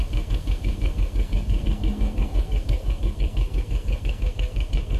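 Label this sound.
boat engine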